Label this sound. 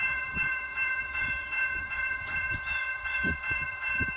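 crossing bell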